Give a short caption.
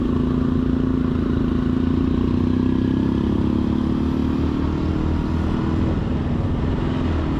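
Motorcycle engine running while riding.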